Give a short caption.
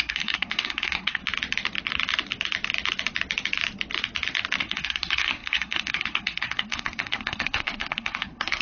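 Wuque Studio Promise87 tenkeyless mechanical keyboard, fitted with Ube Crinkle Cookie switches, an aluminium plate, supercritical plate foam and no case foam, being typed on fast: a dense, crisp run of keystrokes broken by a few short pauses.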